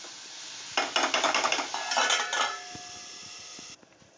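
Sliced mushrooms sizzling in butter in an aluminium kadai while a metal spatula scrapes and clatters against the pan and a steel lid clinks onto it, with a short metallic ring. The sizzling cuts off suddenly near the end.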